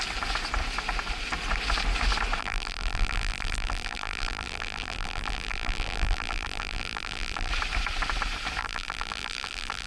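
Mountain bike rolling over packed snow: a dense, irregular crackle of tyres crunching the snow over a steady low rumble.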